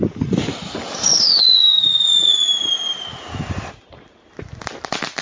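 Ground firework fountain going off: a hissing spray of sparks with a loud whistle that slowly falls in pitch for about two seconds, then after a short lull a rapid run of crackling pops near the end.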